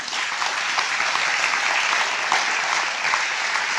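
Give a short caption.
Audience applauding.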